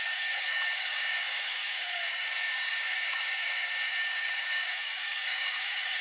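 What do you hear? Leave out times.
Vacuum cleaner running steadily through a brush nozzle, a constant rushing noise with a high whine.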